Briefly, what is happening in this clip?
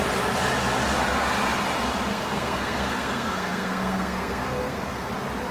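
A low, steady mechanical hum and rumble that slowly fades away.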